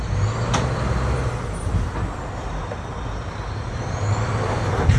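Semi-truck's diesel engine running with a steady low rumble as the rig tries to work free of the curb island it is stuck on. The engine gets louder near the end. There is one short, sharp hiss-like sound about a second in.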